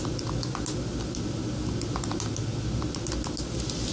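Keys of a calculator being pressed in a quick, irregular run of light clicks as a calculation is entered.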